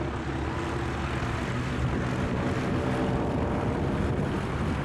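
Piston engines and propellers of two aerobatic biplanes droning steadily overhead, growing a little louder partway through.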